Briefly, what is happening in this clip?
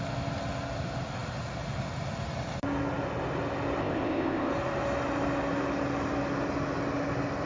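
Heavy diesel harvest machinery running steadily.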